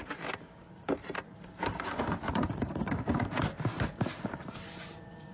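Irregular knocks and rubbing, about a dozen, loudest between one and a half and four seconds in, from movement and handling close to the microphone, ending with a short hiss about four and a half seconds in.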